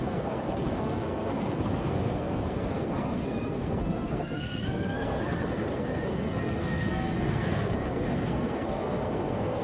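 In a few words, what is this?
jet engine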